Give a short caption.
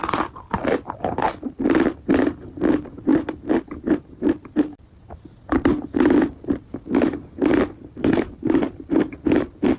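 Close-up chewing and crunching of dry chalk in the mouth: crisp crackling crunches at a steady chewing pace.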